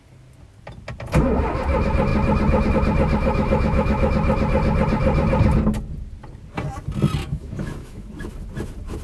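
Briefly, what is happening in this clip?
VAZ-2121 Niva's four-cylinder petrol engine being cranked on the starter.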